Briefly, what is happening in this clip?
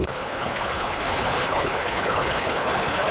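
A stream running steadily.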